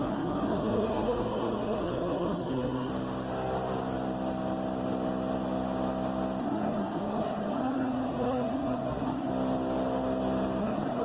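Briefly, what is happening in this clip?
The four Wright R-1820 Cyclone nine-cylinder radial engines of a B-17G Flying Fortress droning steadily in flight, heard from inside the bomber's Plexiglas nose, with a steady hiss over the drone. The pitch of the engine tones shifts slightly a couple of times.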